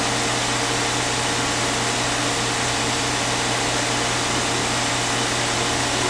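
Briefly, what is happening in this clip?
Aquarium pump and filtration equipment running: a steady low hum with an even hiss, unchanging throughout.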